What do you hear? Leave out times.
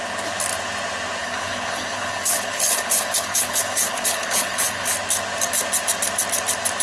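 Small hand ratchet clicking as it unscrews pit-bike engine mounting bolts.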